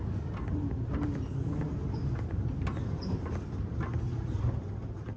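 Airport terminal ambience: a steady low hum of a crowded hall with footsteps and sharp clicks every half second or so.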